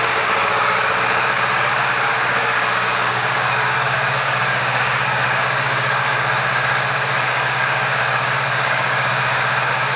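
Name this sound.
motorcycle engine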